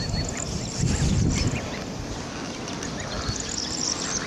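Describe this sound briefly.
Goslings and ducklings peeping: many short, high chirps scattered throughout, with a few gusts of wind on the microphone.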